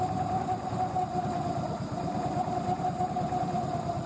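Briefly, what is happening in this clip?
Train's diesel engine idling steadily: a constant mid-pitched tone over a fast, even throb.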